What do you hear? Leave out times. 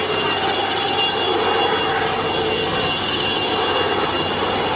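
Helicopter holding its position overhead while it lowers a netting panel on a long line, running steadily with a constant high whine over the rotor noise.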